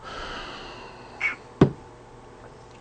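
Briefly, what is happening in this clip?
Handling of a vape tank and a plastic e-liquid dropper bottle during refilling: a soft hiss.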